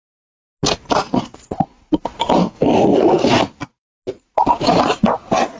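A blade slicing along the taped seam of a cardboard shipping case, with rasping scrapes, then the cardboard flaps being pushed open with rustling and rubbing. It starts about half a second in, and the longest scrape comes around the middle.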